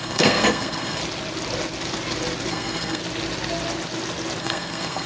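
A metal spoon clicks sharply against the pan about half a second in, with a lighter second click just after, while the picadillo simmers faintly in the pan.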